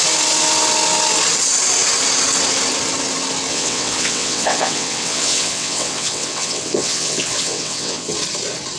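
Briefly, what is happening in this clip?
Spice paste (masala) sizzling and bubbling in oil in an aluminium pot as it is stirred with a wooden spatula, being fried down without added water.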